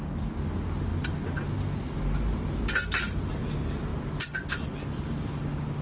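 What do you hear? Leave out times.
Metal clinks from a homemade leg-extension machine, its steel pipe and pivot knocking as the concrete weight swings through repetitions.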